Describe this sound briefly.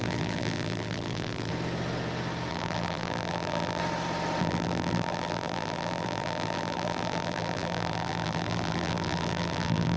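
Wisconsin VF4 air-cooled V4 gasoline engine of a Kohler generator plant running steadily at constant speed.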